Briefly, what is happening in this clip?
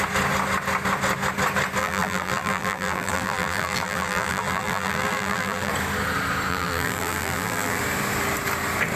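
Diesel engine of a crawler excavator running steadily.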